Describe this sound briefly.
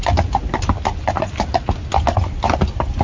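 Hooves of a pair of carriage horses, one a Friesian stallion, clip-clopping steadily on a paved lane, heard from the carriage behind them, with a low rumble underneath.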